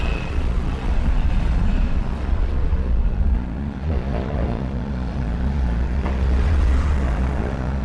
berlin: maybachufer - the city, the country & me: demolition of a warehouse
demolition of a warehouse, excavator with grab breaks up parts of the building
the city, the country & me: march 2, 2016
Berlin, Germany